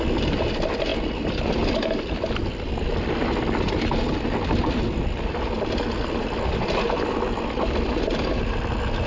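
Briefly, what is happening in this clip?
Mountain bike riding down a rocky trail: tyres crunching over rock and gravel, the bike rattling with frequent sharp knocks, under steady wind rumble on the camera microphone.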